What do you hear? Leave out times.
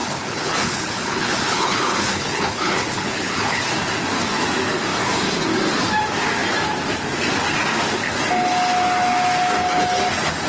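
Freight cars of a Norfolk Southern coal train rolling past, with a steady rumble of wheels and rapid clicking over the rail joints.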